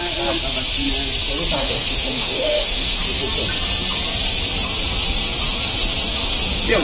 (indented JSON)
{
  "title": "Fuyang Eco Park, Da'an District, Taipei City - Morning in the park",
  "date": "2015-07-17 07:17:00",
  "description": "Morning in the park, Many older people in the park, Bird calls, Cicadas cry Frogs chirping",
  "latitude": "25.02",
  "longitude": "121.56",
  "altitude": "35",
  "timezone": "Asia/Taipei"
}